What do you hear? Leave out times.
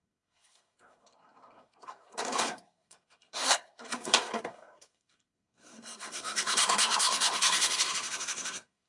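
Hacksaw cutting a copper tube held in a vise: a few short strokes.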